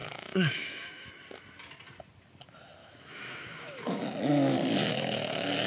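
A baby vocalizing without words: a short, loud sliding sound about half a second in, then quieter stretches, and a longer run of babbling sounds near the end.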